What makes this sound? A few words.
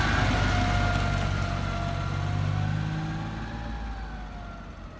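mini truck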